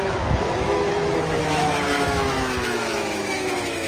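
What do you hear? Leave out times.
MotoGP racing motorcycle engines at high revs, several at once, their pitch rising and falling as they pass and brake.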